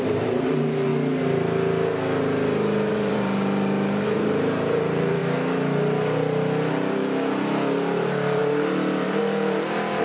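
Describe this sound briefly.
Ford 347 cubic-inch stroker small-block V8 with Holley Sniper fuel injection running under load on an engine dynamometer in a sweep pull, revs climbing slowly from under 4,000 to nearly 5,000 rpm.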